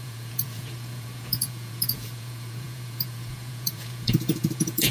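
Computer mouse clicking: single clicks spaced out at first, then a quick run of clicks about four seconds in and the loudest click near the end. A steady low hum runs underneath.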